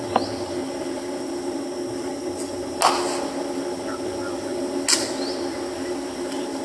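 Three sharp clicks over a steady low background hum. The second click, about two and a half seconds in, is the loudest, and the last comes about two seconds after it.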